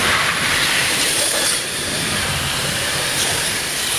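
1/32-scale slot cars racing on a multi-lane routed track: small electric motors whining with a hiss from the cars running in the slots, swelling briefly each time a car passes.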